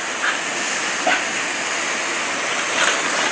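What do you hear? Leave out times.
Steady hiss of a garden hose's water jet spraying onto grass and leaves, with scattered short splashes and clicks.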